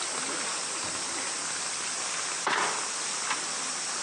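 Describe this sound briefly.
Plastic buckets being handled and set down on a wet concrete floor: a few short sharp knocks.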